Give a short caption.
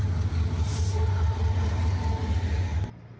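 An approaching train's steady low rumble.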